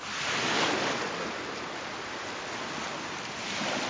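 Small waves breaking and washing through knee- to waist-deep water at the beach: a surge of surf comes up sharply a moment in, eases to a steady wash, then swells again near the end.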